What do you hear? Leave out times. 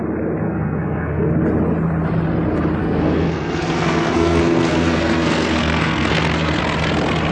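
Piston-engined propeller aircraft droning in flight.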